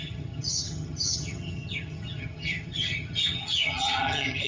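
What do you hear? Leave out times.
Small pet parakeets in another room calling.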